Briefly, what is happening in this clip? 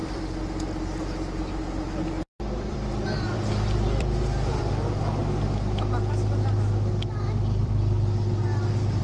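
A tour boat's engine running steadily under way, a continuous low hum.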